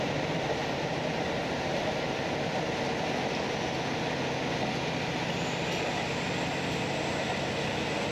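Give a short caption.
Inside a KiHa 40 diesel railcar running along the line: its N-DMF13HZI diesel engine drones steadily over the wheel and rail noise.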